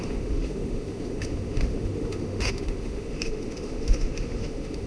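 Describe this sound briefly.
Small drum fish croaking while held out of the water.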